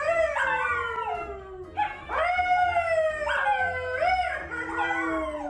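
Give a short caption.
A man and two dogs, a yellow Labrador and a brown poodle, howling together.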